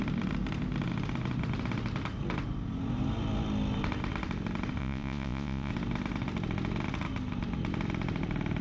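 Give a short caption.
Yamaha RX-King two-stroke single-cylinder motorcycle engine under way, its pitch climbing steadily as the bike accelerates.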